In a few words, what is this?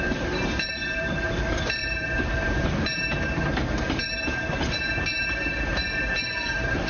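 steam locomotive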